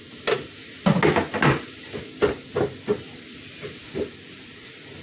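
A spatula and hands tapping and scraping as a crêpe is turned and patted flat on an electric crêpe maker's hot plate: a run of short, light knocks, bunched together in the first couple of seconds and sparser after, over a faint steady sizzle.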